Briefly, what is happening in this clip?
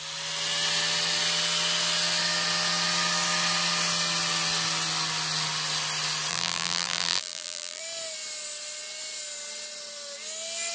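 Electric angle grinder with a sanding disc grinding a steel sword blade: a steady motor whine whose pitch wavers as the disc is worked against the metal.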